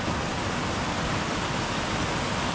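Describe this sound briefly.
A small hill stream rushing down a rocky gully.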